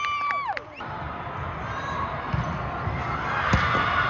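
A drawn-out, high-pitched cheer from the volleyball players, cut off about a second in. Then comes the murmur of a large indoor hall and, near the end, a single sharp smack of a volleyball being served.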